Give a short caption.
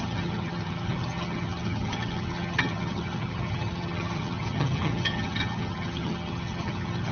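Coconut-milk sauce simmering in a skillet, a steady bubbling hiss over a low hum, with a couple of light clicks as fried fish fillets are laid into the pan with a spatula.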